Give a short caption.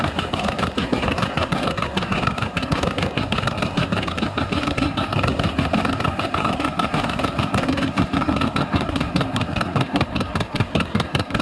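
Old John Deere tractor's two-cylinder engine idling steadily, with an even, rapid put-put of firing strokes.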